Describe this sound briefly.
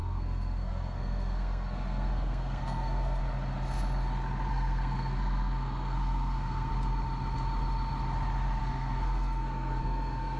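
Komatsu D61EX bulldozer's diesel engine running steadily, a low rumble with a thin steady whine above it.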